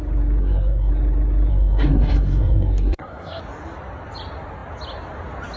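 Heavy machinery engine rumbling steadily with a steady hum over it, heard from inside a ute's cab while a loader fills the tray with compost. It cuts off suddenly about three seconds in to a quieter outdoor background with a few faint short high chirps.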